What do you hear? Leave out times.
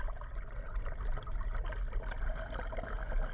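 Water rushing over an action camera's waterproof housing held underwater from a moving boat.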